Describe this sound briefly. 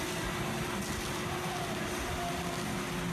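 Steady mechanical hum and hiss of background machinery, with one constant low tone and no strokes or changes.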